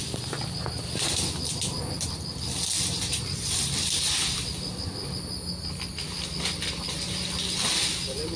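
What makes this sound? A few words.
palm fronds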